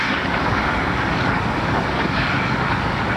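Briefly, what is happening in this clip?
South Maitland Railways 10 class steam tank locomotive hauling a train of coal hopper wagons, with a steady noise of wagons and running gear rolling along the track.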